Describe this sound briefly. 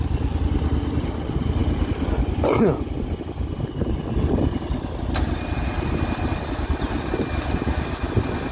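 Portable band sawmill's gasoline engine idling low.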